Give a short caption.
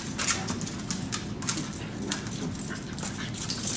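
An adult corgi and a corgi puppy play-fighting: claws scrabbling and clicking on a hard floor, with scuffling and short dog vocalisations such as whimpers.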